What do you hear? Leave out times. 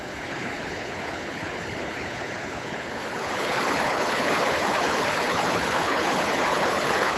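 A shallow, rocky creek rushing over stones in riffles.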